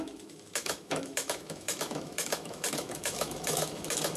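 SRAM Eagle 12-speed bicycle drivetrain run by hand on a workstand: a quick run of sharp, irregular clicks, several a second, as the chain is shifted across the cassette cogs to test the shifting after the derailleur has been adjusted.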